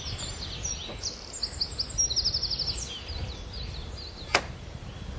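A songbird sings a run of quick, high notes with a rapid trill, over a steady low rumble. Near the end comes a single sharp knock, as gear is handled in the wooden shelter.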